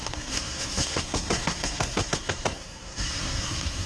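A rapid run of about a dozen sharp clicks, some five a second, lasting about two seconds over a steady hiss. The hiss continues alone near the end.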